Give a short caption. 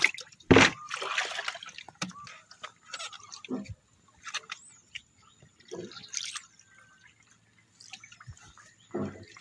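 Water splashing and dripping, with scattered knocks and rustles, as a net and freshly caught fish are handled over a wooden boat deck.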